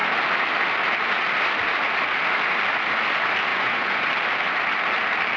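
Studio audience applauding steadily after the mystery occupation is guessed.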